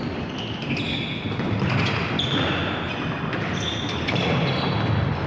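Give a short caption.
Futsal play on a wooden gym floor: sneakers squeaking in many short, high-pitched chirps, with a few sharp knocks of the ball being kicked.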